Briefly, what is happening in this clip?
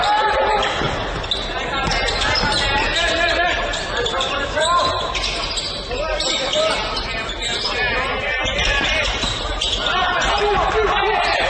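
Basketball dribbling and bouncing on a hardwood gym floor, with players' and spectators' shouts echoing in a large hall.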